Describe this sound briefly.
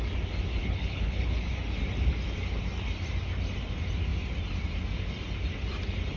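Steady outdoor background noise: a low rumble under an even, high hiss, with no distinct events.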